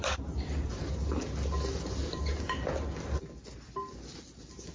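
Gloved hands tossing salted and peppered eggplant slices in a glass bowl: a faint rustle of the slices against each other and the glass. There is a sharp click shortly after the start and a lighter one about three seconds in.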